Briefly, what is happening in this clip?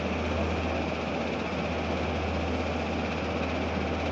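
Steady drone of heavy machinery running, with a deep low hum under an even mechanical noise and no clear strokes or changes.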